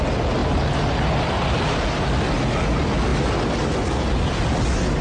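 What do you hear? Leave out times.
Typhoon wind and rain: a loud, steady rush of noise with a deep rumble of wind buffeting the phone's microphone.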